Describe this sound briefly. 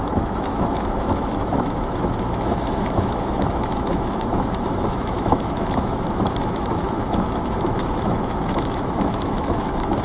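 Steady running noise of a vehicle driving at low speed on a wet road, engine and tyre noise heard from inside the cab.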